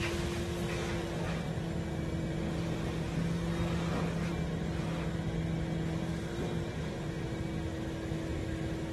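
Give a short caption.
An electric motor hums steadily.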